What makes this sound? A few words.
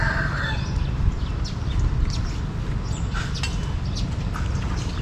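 rooster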